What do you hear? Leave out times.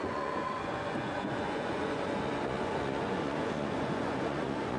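Low-floor tram running past on street track, its wheels and running gear giving steady rolling noise with a faint whine and a few light clicks.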